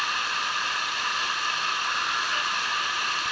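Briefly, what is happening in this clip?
Small waterfall pouring steadily through a narrow rock chute into a pool, an even rushing hiss with no breaks.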